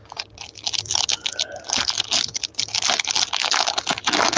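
Panini Prizm basketball card pack's wrapper being torn open and crinkled by gloved hands: a quick, irregular run of crackling rips that starts about half a second in and grows busier from about two seconds in.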